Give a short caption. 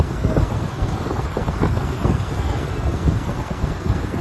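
Wind buffeting the microphone of a moving motorbike, a gusty low rumble over the traffic noise.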